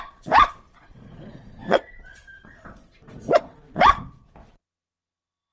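Dachshund puppy barking: five short, high-pitched barks. A quick pair comes first, a single bark about one and a half seconds in, then another quick pair a second and a half later.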